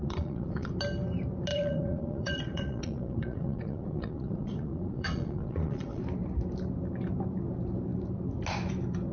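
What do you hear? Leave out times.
Metal cutlery clinking and scraping against a ceramic plate and bowl while eating: irregular sharp clinks, some ringing briefly, over a low steady hum.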